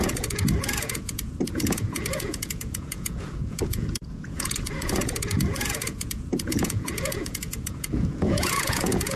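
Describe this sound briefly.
Fishing reel clicking rapidly and unevenly while a hooked fish is being fought and reeled in.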